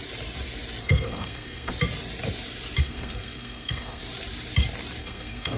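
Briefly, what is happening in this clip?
Wire potato masher working boiled potatoes in a bowl.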